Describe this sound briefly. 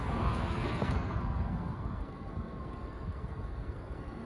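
Wind rumbling on the microphone.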